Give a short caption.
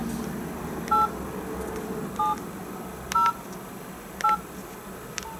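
Touch-tone (DTMF) keypad beeps from a Nokia mobile phone during a call.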